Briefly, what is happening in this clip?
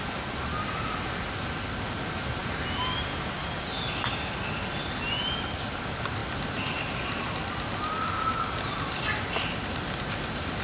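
Steady high-pitched drone of insects.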